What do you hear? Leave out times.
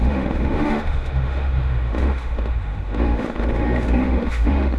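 Off-road racing engines revving, their pitch rising and falling many times over a steady low rumble, with occasional scraping and clattering.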